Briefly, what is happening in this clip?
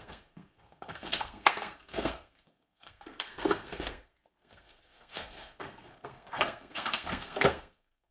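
A dog tearing and chewing a cardboard box.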